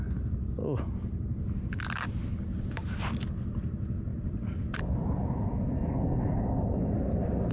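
Steady low outdoor rumble with a few short clicks and rattles as fishing tackle is handled: a small snap, a lure box and a pair of fishing pliers.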